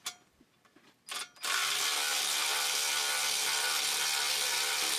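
A few sharp metallic clicks from the aircraft wheel dolly's hydraulic hand pump being worked. About one and a half seconds in, a loud steady drone with many held tones starts and stays level.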